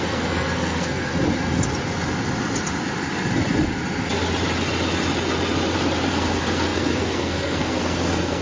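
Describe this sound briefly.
Kubota DC-105X rice combine harvester running steadily while it cuts and threshes rice, its diesel engine under working load.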